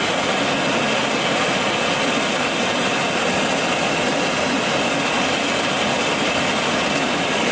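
Homemade propane forge burner, a black iron pipe with a flared nozzle and a 1/32-inch gas jet, burning steadily with an even rushing noise. The gas is at about 7 psi and the burner is drawing air through its drilled holes and making a clean blue flame.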